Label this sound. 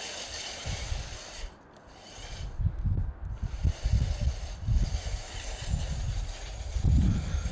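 RC truck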